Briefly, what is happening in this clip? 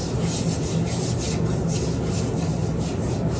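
Hands rubbing moisturizer into the bare skin of the arms: a run of short, soft brushing strokes that goes on steadily over a low background hum.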